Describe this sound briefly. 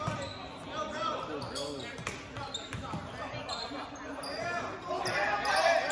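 Basketball being dribbled on a hardwood gym floor during a game, with indistinct shouting from players and spectators, echoing in a large gym.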